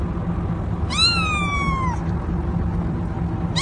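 A cat meowing twice: high meows that rise slightly and then slide down in pitch. The first lasts about a second; the second starts near the end. Both sit over a steady low hum.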